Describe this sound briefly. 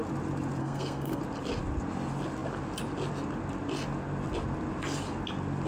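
A person chewing chicken rice, with scattered light clicks and scrapes of a metal spoon and fork in a styrofoam box, over a steady low hum.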